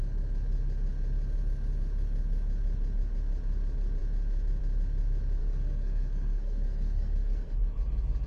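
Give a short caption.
Alexander Dennis Enviro500 MMC double-decker bus idling at a standstill, heard from inside the upper deck as a steady low engine hum.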